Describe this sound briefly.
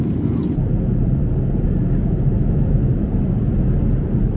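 Steady low roar of an airliner's engines and rushing air, heard from inside the passenger cabin.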